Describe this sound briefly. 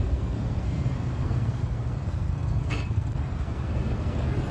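Steady street traffic noise, a low rumble of passing vehicles.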